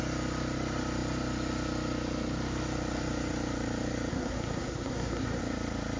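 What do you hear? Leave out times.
Four-wheeler (ATV) engine running steadily under way.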